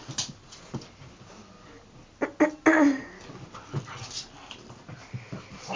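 Dog vocalizing during play: a couple of short yelps about two and a half seconds in, then a longer whimpering cry that falls in pitch.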